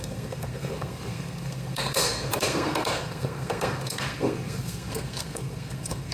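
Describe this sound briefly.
Small screwdriver clicking and scraping in the fan screws of an AMD stock CPU cooler as the screws are worked loose.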